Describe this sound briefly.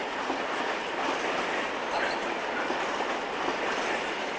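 Freight train of aggregate hopper wagons rolling past, the wheels clattering steadily over the rail joints with a continuous rumble.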